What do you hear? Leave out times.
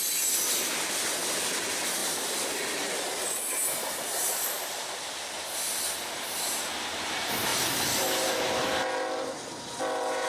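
Diesel freight locomotive's multi-note air horn sounding two long blasts, a short and a long, the grade-crossing signal, as the train approaches.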